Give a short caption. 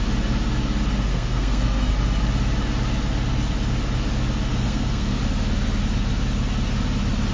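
Forklift engine running steadily at low revs.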